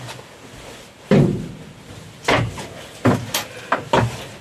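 Several heavy footsteps thudding on wooden floorboards, about five irregular steps, the first the loudest.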